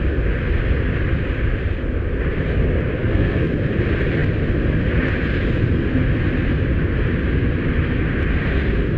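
Hurricane-force wind blowing steadily: a deep rumble with a hiss over it, swelling a little midway.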